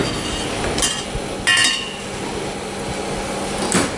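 Stainless-steel saucepan handled on a glass cooktop: a knock right at the start and another about a second in, then a sharp, ringing metallic clink just before the middle, over a steady low hum.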